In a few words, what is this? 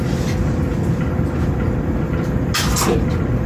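room tone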